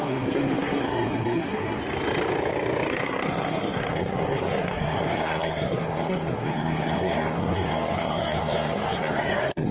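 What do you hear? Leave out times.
Engine and propeller of an aerobatic display aircraft droning overhead.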